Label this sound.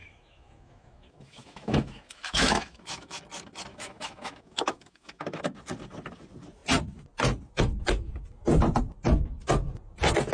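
knocks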